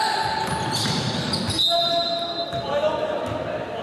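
Basketball game play on a gym's hardwood court: the ball bouncing, sneakers squeaking and players' voices, all echoing in the hall.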